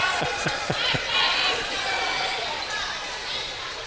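Basketball being dribbled on a gym floor, about four bounces a second, stopping about a second in.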